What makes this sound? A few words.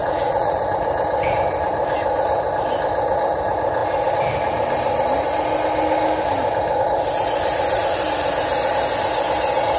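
RC excavator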